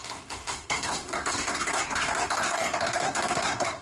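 Hand masher worked fast in a steel pressure-cooker pot, a quick run of clicks and knocks against the pot as it mashes cooked toor dal and spinach; louder from about a second in.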